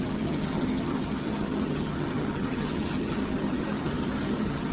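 Helicopter in flight, a steady low engine and rotor drone.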